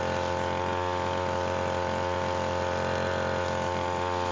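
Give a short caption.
Two-stroke engine of a UM328 backpack brush cutter running at a steady speed, its pitch unchanging.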